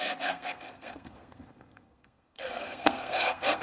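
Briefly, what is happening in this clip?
Cordless drill/driver driving wood screws through the steel bench frame into cedar boards: a fast, pulsing whir.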